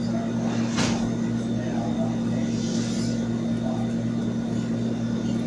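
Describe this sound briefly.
Steady low electrical hum throughout.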